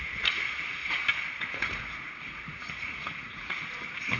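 Ice hockey skates scraping and carving across the ice with sharp clicks of sticks and puck in front of the net. Near the end comes one heavy thump, the loudest sound here.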